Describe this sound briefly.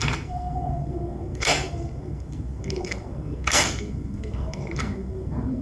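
Small diecast McLaren P1 model car being handled: a stretch of scratchy rubbing and rattling.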